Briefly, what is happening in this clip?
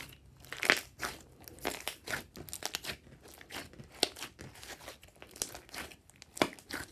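Hands stretching, squeezing and folding a large lump of glossy slime, which gives off a dense run of irregular sticky crackles and pops.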